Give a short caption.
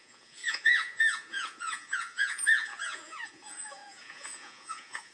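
Recorded puppies crying, played through a laptop speaker.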